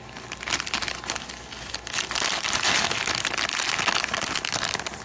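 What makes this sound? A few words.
snack bag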